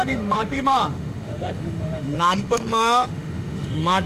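A man speaking in two short stretches, in about the first second and again near the three-second mark, over a steady low rumble of background noise.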